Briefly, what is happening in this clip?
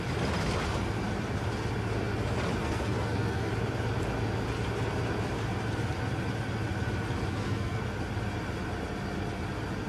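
Isuzu Erga Mio bus's inline-six diesel engine running under way, heard from inside the passenger cabin along with road noise.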